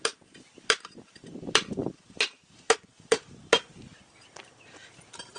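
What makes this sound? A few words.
mallet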